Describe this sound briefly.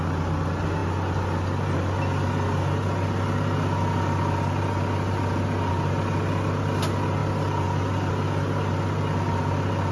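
Farm tractor engine running steadily while pulling a disc harrow through a field, heard from the driver's seat. A low drone is joined by a steady higher whine.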